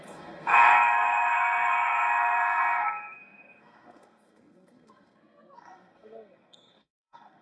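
Gym scoreboard horn sounding once, a loud steady buzz held for about two and a half seconds before cutting off, signalling the end of a timeout as the teams leave their huddles.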